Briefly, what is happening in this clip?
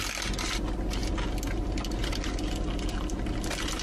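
Close-up eating sounds: chewing a soft sandwich and the crinkle of its paper wrapper and a napkin, in short spells with a couple of single clicks. A steady hum from the parked car runs underneath.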